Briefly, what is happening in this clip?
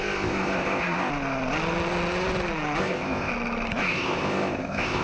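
Small two-stroke gas engine of a fifth-scale RC car, heard from on board, revving up and falling back again and again as it is driven on and off the throttle, over a steady rattle of drivetrain and grass.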